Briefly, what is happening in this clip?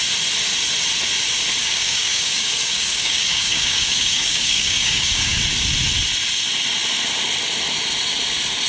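Small George England narrow-gauge steam locomotives hissing steam.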